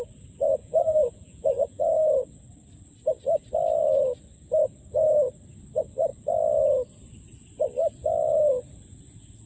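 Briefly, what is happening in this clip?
A dove cooing over and over: short low coos in quick groups of two to four, with brief gaps between the groups. A faint steady high-pitched whine runs underneath.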